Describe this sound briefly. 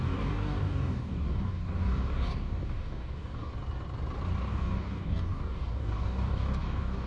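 Steady low rumble like a motor vehicle's engine running nearby, with a couple of faint clicks from a hand wrench on the scooter's drive-case bolt.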